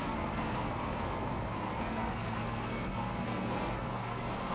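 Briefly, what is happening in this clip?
Car driving along a highway: a steady engine hum with road and tyre noise, the engine note shifting slightly in pitch now and then.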